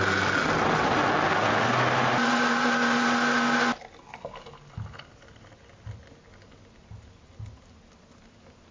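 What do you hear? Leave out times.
A few knocks and clicks.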